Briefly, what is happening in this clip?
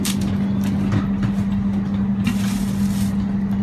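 Metal spatula scraping and tapping on a flat jianbing griddle.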